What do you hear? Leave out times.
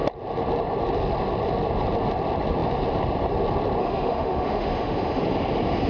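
Wind rushing over a bicycle-mounted camera's microphone while riding, a loud steady rumble with a few knocks from road bumps early on. Just before the sound cuts off, a short pitched tone sounds as a minibus draws alongside.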